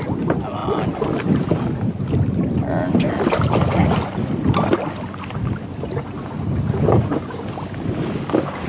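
Wind buffeting the microphone and water slapping against a small boat's hull, with scattered knocks and splashes as a fish is worked to the landing net. A faint steady hum comes in partway through.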